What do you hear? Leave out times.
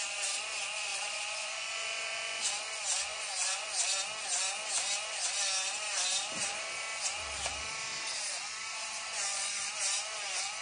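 Small cordless pet clipper running, its motor hum wavering in pitch as the blade is worked through the hair of a dog's paw pads, with short scratchy sounds of the blade cutting.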